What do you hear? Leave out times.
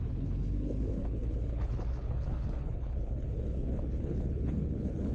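Motorcycle engine running at road speed, a steady low rumble under heavy wind noise rushing over the microphone.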